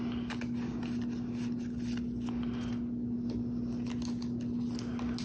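Yu-Gi-Oh trading cards being handled and set down on a wooden table: faint scattered clicks and light rustles over a steady low hum.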